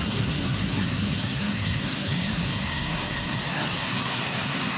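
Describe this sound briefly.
Engines of a Boeing 737-800 at takeoff power, a steady jet engine noise with whining tones as the airliner rolls down the wet runway and lifts off.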